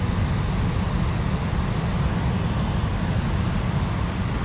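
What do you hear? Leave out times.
Wind on the microphone: a steady low rumble with a faint hiss above it.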